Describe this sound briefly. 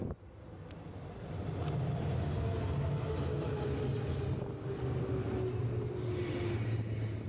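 Orange JR West Osaka Loop Line electric commuter train running past: a deep rumble with a motor whine that falls slowly in pitch.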